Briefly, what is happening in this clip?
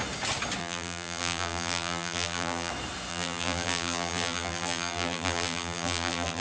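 Turbo 505 Silver Edition tandem pallet nailing machine running: a steady, dense clatter of many quick knocks as its nailing heads drive nails into the wooden pallet boards.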